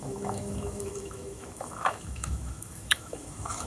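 Iced coffee being poured from a glass into a plastic cup of ice: a faint trickle of liquid, with a few light clicks about two and three seconds in.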